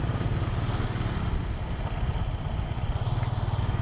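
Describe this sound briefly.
Motorcycle riding along at a steady speed: the engine running evenly under a steady rush of wind and road noise.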